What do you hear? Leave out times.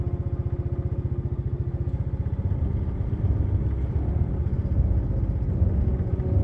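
Single-cylinder four-stroke engine of an Italika XT110RT motorcycle running while riding, heard from the rider's seat as a dense low pulsing.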